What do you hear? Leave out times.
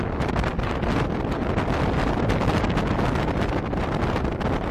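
Steady wind buffeting the microphone over the low rumble of a moving vehicle.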